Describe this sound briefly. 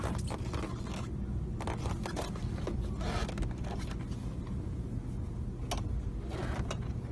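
Plastic door panel of a 1997 Jaguar XJ6 being pried off the door with a plastic trim tool: scattered clicks and short scrapes as the push fasteners are levered out and the loosened panel shifts.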